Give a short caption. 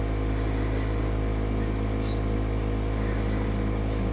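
Steady low hum of an engine idling, unchanging throughout.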